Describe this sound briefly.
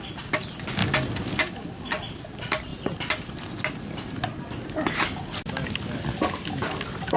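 Open wood fire crackling.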